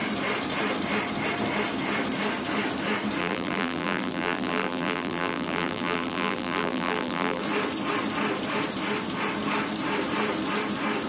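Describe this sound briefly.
Automatic agarbatti (incense stick) making machine running, a rapid steady mechanical clatter as it feeds bamboo sticks and extrudes coated incense sticks.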